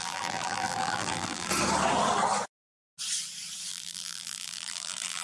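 Traffic noise: a passing vehicle swells to a peak, the sound drops out completely for a moment about two and a half seconds in, then a second vehicle swells up near the end.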